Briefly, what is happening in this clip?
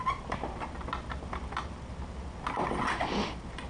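Scattered light clicks and taps of hands and a tool handling a 3D printer's metal frame.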